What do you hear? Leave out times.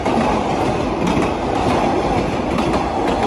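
Passenger train running past close by: a continuous rumble and rattle of coaches and wheels on the rails.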